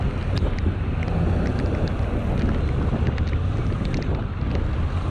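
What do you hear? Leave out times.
Wind rushing over the microphone of a moving motorcycle, with the engine and road noise running steadily underneath.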